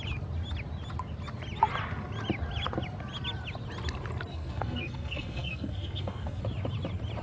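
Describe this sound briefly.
A group of domestic ducklings peeping constantly: many short, high chirps overlapping one another.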